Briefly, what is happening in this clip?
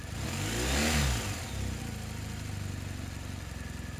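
BMW GS motorcycle riding at speed.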